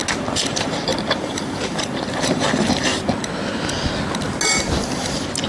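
Eating by hand: soft clicks and rubbing as flatbread is torn and scooped through curry on a ceramic plate. About four and a half seconds in there is one louder short clink.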